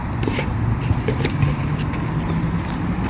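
Light taps and scrapes of a hand handling a cardboard box and its inner tray, over a steady low hum.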